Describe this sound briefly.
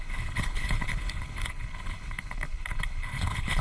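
Mountain bike riding down a rough dirt singletrack: a steady rumble of tyres and wind on the microphone.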